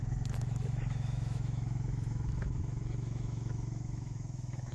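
Motorcycle engine running at low revs with an even throb, fading gradually as the bike moves away.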